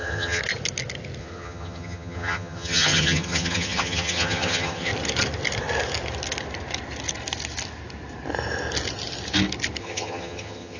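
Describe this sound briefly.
Scattered rustling and crunching.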